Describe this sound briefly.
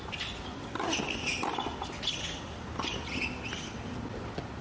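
Tennis rally on a hard court.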